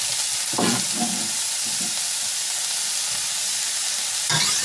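Vegetables and halloumi cubes frying in a hot iron skillet: a steady sizzling hiss, with two short knocks, one about a second in and one near the end.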